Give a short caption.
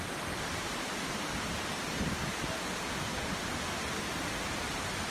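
Steady rush of white water tumbling over rocks in a waterfall stream, an even, unbroken roar.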